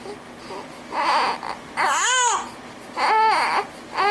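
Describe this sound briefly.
Newborn baby crying: a dozen or so short wails, each rising and falling in pitch, with brief pauses between them.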